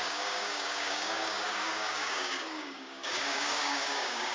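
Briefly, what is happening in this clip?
Electric RC speedboat's motor running hard on a 7.2 V battery: a wavering whine over a rushing hiss that starts suddenly.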